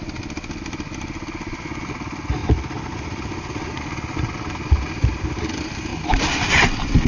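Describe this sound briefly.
Single-cylinder four-stroke engine of a Honda CRF 450R dirt bike heard from on board while riding.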